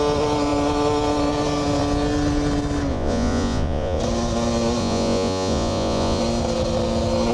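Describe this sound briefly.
Beta 300RR two-stroke enduro motorcycle engine revving under way, its pitch climbing and dropping again and again as the throttle opens and closes. Wind rush sits beneath it.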